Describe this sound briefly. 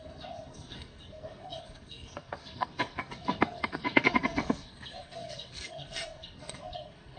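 A mason's trowel tapping and scraping on hollow clay bricks and wet mortar.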